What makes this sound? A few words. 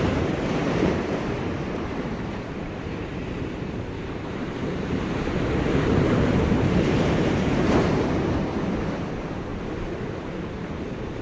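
ocean waves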